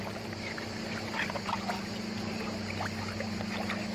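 Shallow river water sloshing and splashing around hands digging in the riverbed and a gold pan of gravel held in the current, with a few short splashes or stone clicks. A steady low hum runs underneath.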